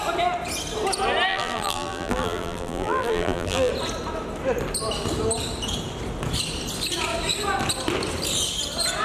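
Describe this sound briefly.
Basketball players calling and shouting to one another, their voices echoing in a large gymnasium, with basketballs bouncing on the hardwood court.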